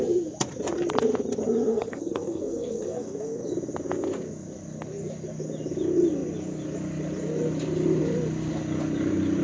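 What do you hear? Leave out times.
Male domestic pigeon cooing over and over, calling for a hen.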